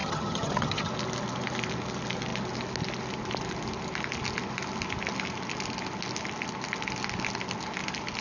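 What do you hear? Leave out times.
Steady rain falling on a wet paved street.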